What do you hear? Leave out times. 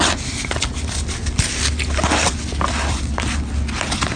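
A stack of hockey trading cards being thumbed through by hand.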